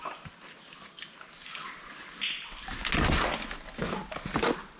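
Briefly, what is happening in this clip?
Irregular footsteps, scuffs and knocks of someone moving over wet, muddy ground.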